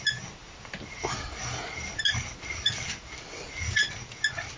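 Rubber brayer rolling paint back and forth across a gelli printing plate, a soft low rumble with faint short squeaks from the roller several times. A sharp click near the end.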